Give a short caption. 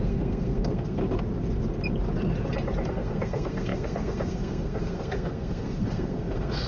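Running noise of a JNR 583 series sleeper train heard from inside the car over the motor-car bogie: a steady low rumble that slowly dies down as the train slows.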